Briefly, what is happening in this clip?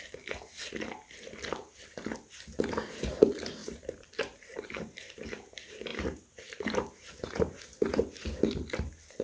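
English cream golden retriever licking and grooming his paw up close: a fast, continuous run of wet licking and nibbling sounds.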